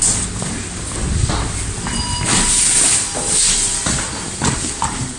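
Footsteps on a hard floor, with a loud hissing rustle from about two and a half to three and a half seconds in.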